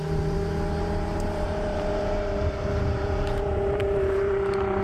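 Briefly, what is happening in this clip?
BMW 335i's N54 twin-turbo straight-six, fitted with upgraded 19T turbos, heard from inside the cabin.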